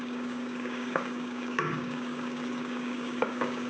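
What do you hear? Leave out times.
Chicken, onions and chillies sizzling in a wok of adobo sauce.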